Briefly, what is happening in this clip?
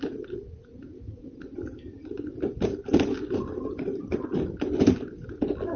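A hoverboard's wheels rolling over cracked asphalt.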